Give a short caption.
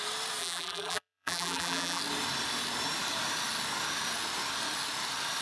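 Angle grinder fitted with a sanding disc running against a forged steel ball peen hammer head, sanding and polishing it. The grinding noise pulses rhythmically for a stretch, and later the motor's pitch repeatedly dips and recovers as the disc is pressed into the work and eased off.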